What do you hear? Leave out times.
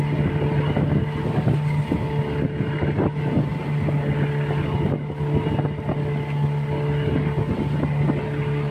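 Motorboat engine running at a steady, unchanging pitch, with water rushing past the hull and wind on the microphone.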